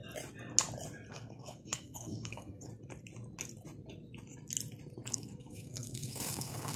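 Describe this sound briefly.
Close-up eating sounds of fried vegetable vadas.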